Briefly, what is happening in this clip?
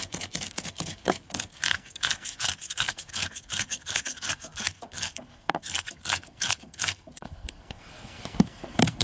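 Knife scraping the scales off a large whole river fish on a cutting board, in rapid repeated strokes.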